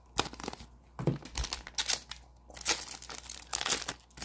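Wrapper of a 2021 Panini Mosaic football trading card pack crinkling and tearing as it is ripped open by hand, in short irregular crackles.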